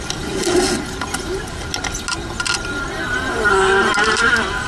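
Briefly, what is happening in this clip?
Light clicks, taps and clinks from handling a glass cooking-oil bottle, its funnel and pump top.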